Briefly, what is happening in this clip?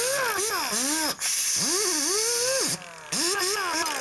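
Electric drill spinning a wire cup brush against the rusty end of a Volkswagen Beetle's heater box, cleaning it up before fitting a new muffler. The motor's pitch rises and falls over and over, over a steady hiss of bristles scraping the metal.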